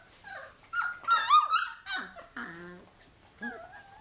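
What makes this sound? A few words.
puppy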